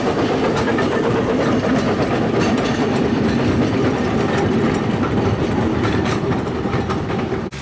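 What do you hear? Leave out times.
Narrow-gauge steam locomotive hauling coaches.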